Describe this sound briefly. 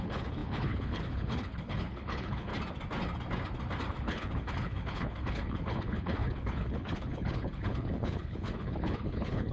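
Roller coaster train climbing the lift hill: a steady low rumble from the lift with a rapid, even run of clacks from the anti-rollback.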